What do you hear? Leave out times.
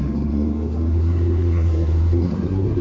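ADL Enviro 400 double-decker bus's diesel engine, heard from inside the saloon, pulling away and accelerating through the gears of its ZF automatic gearbox. The engine note rises and drops several times as it changes up.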